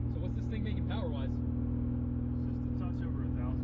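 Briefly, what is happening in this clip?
Mitsubishi 3000GT VR-4's turbocharged V6, built to about 1200 hp on 40 psi of boost, heard from inside the cabin. It runs steadily at low revs.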